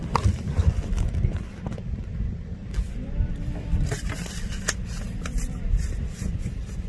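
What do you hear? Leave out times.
Wind rumbling on a phone microphone, with scattered clicks and crackles of handling, and faint distant voices now and then.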